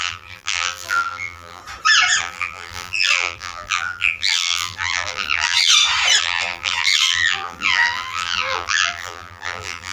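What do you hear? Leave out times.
Flock of aviary parrots, rose-ringed parakeets among them, screeching and squawking in harsh, overlapping calls.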